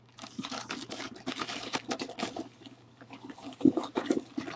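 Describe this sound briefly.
Crumpled packing paper being handled and unwrapped.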